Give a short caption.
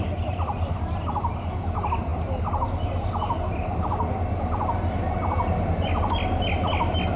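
EMD GT46PAC (WDP-4) diesel locomotive's two-stroke V16 engine running with a low, steady rumble that grows louder as it approaches slowly.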